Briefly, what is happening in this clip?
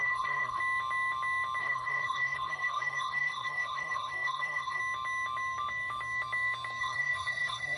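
EAS data header sent over NOAA Weather Radio: three bursts of two-pitch warbling data tones.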